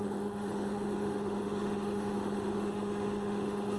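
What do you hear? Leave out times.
Borewell drilling rig running steadily: a constant, loud engine drone with a strong low hum, while water and froth are blown up out of the borehole around the drill pipe.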